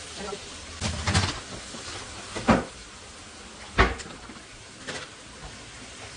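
Kitchen handling noises: a rustle about half a second in, then two sharp thumps about a second and a half apart, the second the loudest, and a lighter knock after, like a cupboard or appliance door and items being set down.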